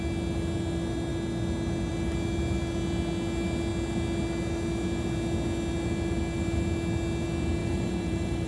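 Steady drone of a Douglas DC-3 in flight heard from inside the cockpit, with one engine running and an even hum over a low rumble. The left engine is shut down and its propeller feathered, so the aircraft is flying on the right engine alone.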